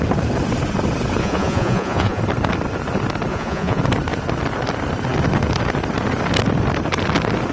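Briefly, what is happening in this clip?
Motorcycle riding at speed, its engine running under heavy wind noise on the microphone.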